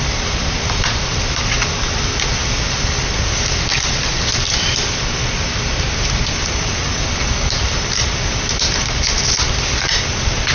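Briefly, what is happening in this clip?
Plastic clicks and taps from a netbook keyboard as it is pried up with a credit card to release its retaining clips, keys clicking under the pressing hands.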